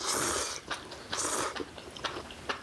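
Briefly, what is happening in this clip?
Close-miked eating: slurping and chewing wide Korean glass noodles (dangmyeon) and bulgogi from a hotpot, in irregular bursts, with scattered clicks of utensils.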